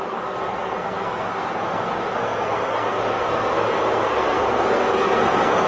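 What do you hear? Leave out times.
GWR Class 43 HST power car with its MTU V16 diesel approaching and passing close.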